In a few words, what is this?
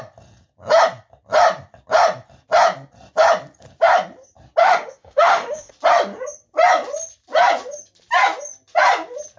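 dog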